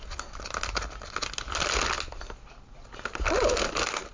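Brown paper mailer bag rustling and crinkling as hands dig into it, with two louder bursts about two seconds in and near the end.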